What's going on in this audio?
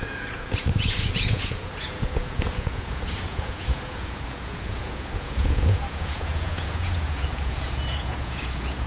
collab-20220426 ParcGuineuetaPlacaCentral Birds Water Dogs Kids Nice Complex
Urban Ambience Recording in collab with La Guineueta High School, Barcelona, April-May 2022. Using a Zoom H-1 Recorder.
Water, Kids, Dogs